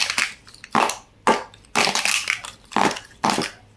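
Plastic felt-tip markers clacking and rattling against one another as they are gathered up by hand, in about six separate clatters roughly half a second apart.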